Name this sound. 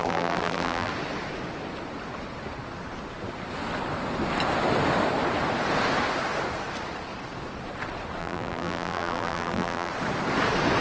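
ocean waves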